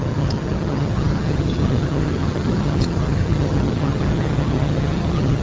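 Steady rush of water pouring out of a dam spillway, with a few faint clicks.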